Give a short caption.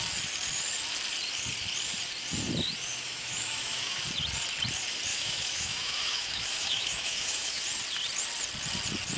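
Electric motor of a small radio-controlled drift car whining, its pitch rising and falling over and over as the throttle is worked. There are occasional low rumbles now and then.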